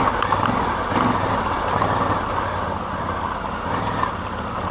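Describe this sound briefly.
A vehicle driving over a rough unpaved road: a steady low engine hum with scattered knocks and rattles.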